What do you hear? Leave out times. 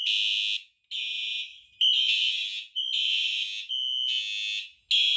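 Fire alarm horn strobes sounding in alarm, set off by a manual pull station.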